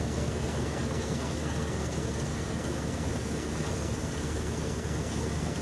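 Swaraj 8200 combine harvester running steadily under load while its unloading auger discharges threshed paddy into a trolley, a constant heavy engine hum with a rushing noise over it.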